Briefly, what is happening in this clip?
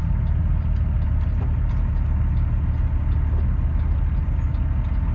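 Semi truck's diesel engine heard from inside the cab, pulling a heavy load away and shifting up through the gears.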